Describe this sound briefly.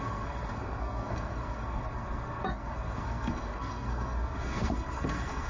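About six knocks and clunks of glass and ice on a wooden table.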